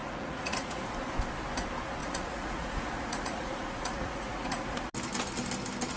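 Steam distiller running with a steady hiss and scattered light ticks, while steam escapes at a gasket unseated by a pinched lemongrass stalk. The sound cuts out for an instant about four and a half seconds in.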